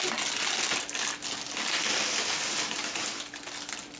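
Crinkly plastic candy wrapper being handled and turned over, a continuous crackling rustle.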